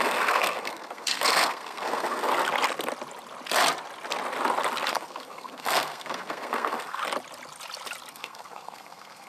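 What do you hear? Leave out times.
Water sloshing and pouring in repeated short spells as stream snails are washed by hand in a plastic basin.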